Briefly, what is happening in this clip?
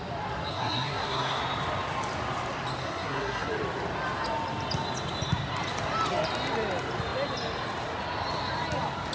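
Busy indoor volleyball-hall din: a steady wash of many voices, with frequent sharp slaps of volleyballs being hit and bouncing off the courts throughout.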